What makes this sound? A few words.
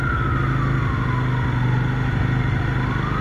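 siren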